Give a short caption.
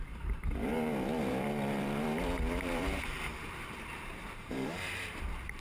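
KTM dirt bike engine revving hard and dropping back again and again as it accelerates and shifts through the gears, with bursts of low rumble mixed in.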